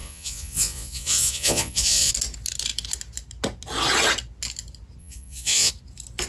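A blade scraping and slicing through the shrink wrap on a cardboard trading-card box, in a series of short rasping strokes. The strokes come fast and closest together about one and a half to two and a half seconds in, then a few single strokes follow.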